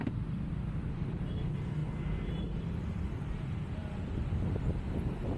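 Steady rumble of road traffic in the street, with a few faint knocks.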